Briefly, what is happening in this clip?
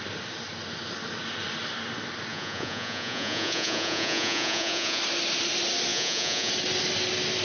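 Road bicycle under way, with steady wind and tyre noise picked up by a handlebar-mounted camera.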